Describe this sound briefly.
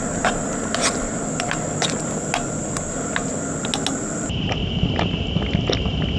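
A frying pan of thick tomato stew simmering on a camp stove, with irregular sharp pops and clicks over a steady bubbling. A steady high insect drone runs underneath.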